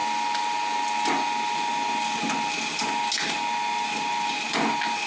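Twin-shaft shredder running with a steady motor whine while its turning teeth knock against a plastic Barbie doll, giving a few sharp cracks, the loudest near the end. The sound cuts off suddenly.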